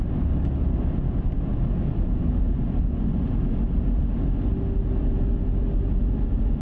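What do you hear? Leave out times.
Dodge Charger with its 3.5-litre V6 driving at road speed: steady tyre and road noise with a low engine hum that shifts slowly in pitch.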